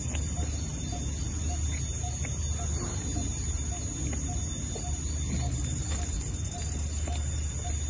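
Steady high-pitched insect chorus over a low hum, with a soft low note repeating about twice a second.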